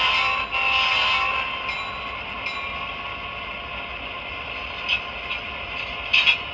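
ESU sound decoder in an HO-scale Walthers Mainline GP9 locomotive sounding its diesel horn through the model's small speaker: a held chord that breaks about half a second in and sounds again briefly. The engine sound then carries on at idle, quieter, with a few short sharp sounds in the second half.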